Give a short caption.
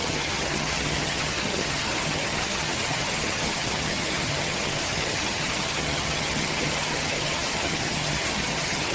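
Waterfall filmed up close: a steady, even rush of falling water, brightest in the high range and with no change in level.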